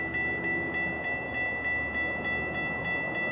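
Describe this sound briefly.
A railroad warning bell ringing in rapid, even strokes.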